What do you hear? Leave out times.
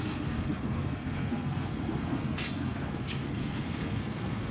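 Freight train cars rolling past close by, with a steady rumble and wheel clatter.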